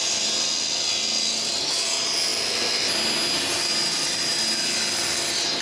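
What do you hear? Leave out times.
Table saw running and ripping a strip of wood, blade cutting steadily, with the workshop dust extraction drawing air through the saw's ports. A steady noise with a few thin whining tones through it.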